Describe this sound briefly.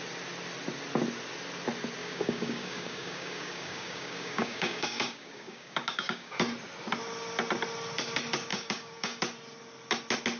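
A block-shaped wooden mallet knocking a pine crossbeam down into the notches of curved table legs.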